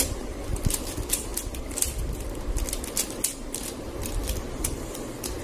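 A plastic 3x3 Rubik's cube being scrambled: its layers are twisted by hand in quick turns that make a string of irregular clicks and clacks.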